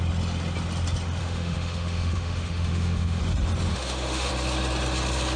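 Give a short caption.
A small engine running steadily.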